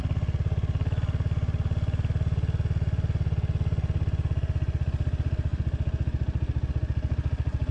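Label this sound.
motorcycle engine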